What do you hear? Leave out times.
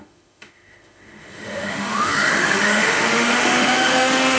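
A few light knocks as the head is lowered.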